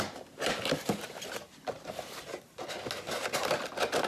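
Cardboard Funko Pop box being opened by hand: the packaging clicks, scrapes and rustles, with a few sharp clicks in the first second and more near the end.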